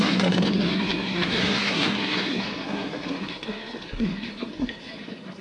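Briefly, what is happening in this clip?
Explosion and fire at a crash wreck: a sudden loud rushing rumble that slowly dies away.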